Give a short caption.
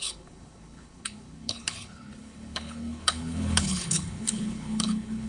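Metal spoon and fork clinking and scraping against a ceramic bowl and plate.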